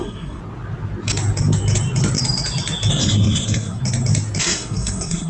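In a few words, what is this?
computer mouse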